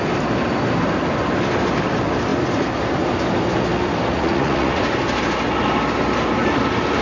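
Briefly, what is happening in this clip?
Loram rail grinder train rolling past close by: a loud, steady noise of steel wheels on rail and the train's machinery.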